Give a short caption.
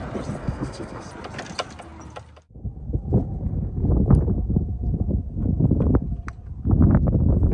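Outdoor microphone noise.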